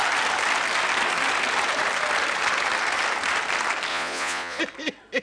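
Studio audience applauding, dying away about four and a half seconds in, when a few short voice sounds come through.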